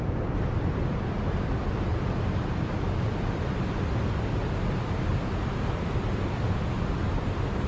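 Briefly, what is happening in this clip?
Small waterfalls and a mountain stream rushing over rocks: a steady, even rush of water that does not change.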